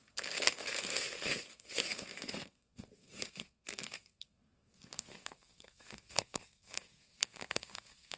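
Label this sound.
paper rustling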